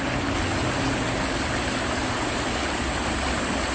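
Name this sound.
stream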